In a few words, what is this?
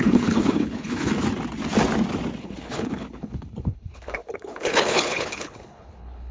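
plastic balls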